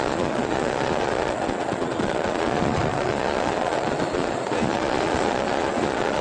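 Loud, steady roar of a packed football crowd in the stands, so loud that the phone microphone is overloaded.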